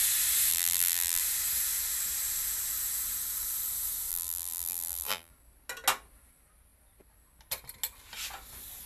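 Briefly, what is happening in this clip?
Pressure cooker venting steam in a steady hiss as the whistle weight is held up with metal tongs.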